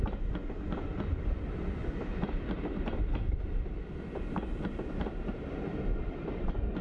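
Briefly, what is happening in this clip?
A steam-hauled train passing.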